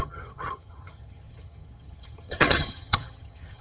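A spoon clinking against a stainless steel pan of sauce: a quick cluster of clinks about two and a half seconds in and a single click half a second later, as sauce is scooped up to taste.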